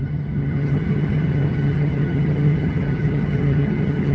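Cabin noise of a Boeing 737-900ER taxiing, heard from inside the cabin: its CFM56-7B jet engines give a steady rumble at taxi power, with a steady whine on top. The level rises slightly about a second in.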